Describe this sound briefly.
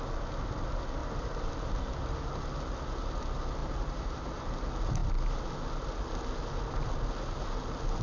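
Car driving on a rain-wet road, heard from inside the cabin: a steady low rumble of engine and tyres on wet tarmac.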